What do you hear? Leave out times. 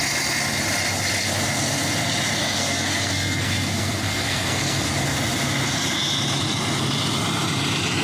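Diesel-electric freight locomotives passing close below, their engines a steady, deep drone.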